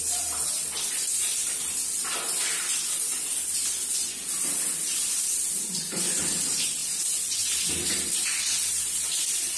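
Water spraying and splashing in a small tiled shower as a man washes his hair and face, a steady hiss with a few brief splashes.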